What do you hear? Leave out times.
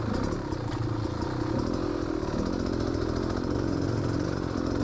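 A vehicle engine running at constantly changing revs, rising and falling, while being driven slowly over rough ground, with rattling and clattering from the vehicle.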